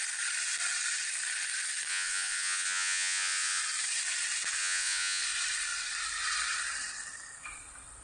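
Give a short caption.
Long beans, red chilies and shallots sizzling in a hot metal wok, a steady hiss of frying.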